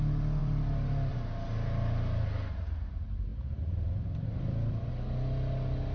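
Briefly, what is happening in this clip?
Motor vehicle engine running under load with changing revs.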